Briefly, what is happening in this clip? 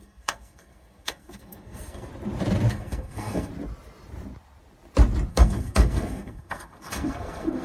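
Starter cranking the 1949 Dodge B1C-116 pickup's 218 cubic-inch flathead straight-six in uneven bursts.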